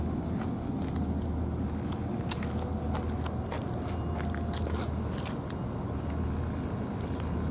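A cat eating flaked canned wet food from a tray, with a run of small wet chewing and lapping clicks, over a steady low rumble.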